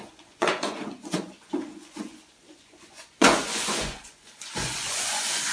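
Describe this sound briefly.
Cardboard boxes and packaging being handled.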